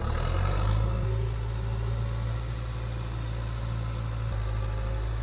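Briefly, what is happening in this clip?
John Deere 310SE backhoe loader's diesel engine running under load as its front bucket pushes and spreads crushed recycled concrete.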